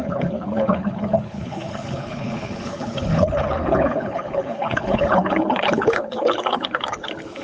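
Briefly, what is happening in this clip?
Scuba divers' regulator breathing heard underwater.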